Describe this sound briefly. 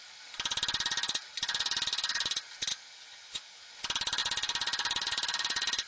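Carving gouge pushed by hand along cherry wood, cutting flutes into a citrus reamer.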